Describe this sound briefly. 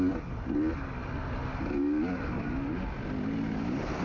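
Trail motorcycle engine running under load, revving up and down again and again as the throttle is opened and closed, with short drops in loudness between pulls.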